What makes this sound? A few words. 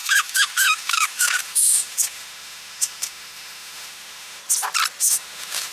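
squeak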